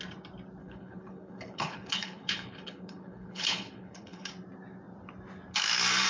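A few light clicks and taps, then a cordless electric ratchet runs steadily at speed, starting near the end, loosening the 10 mm nut on a motorcycle muffler clamp. The motor run is the loudest sound.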